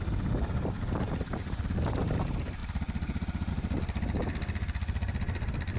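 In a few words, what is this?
motorcycle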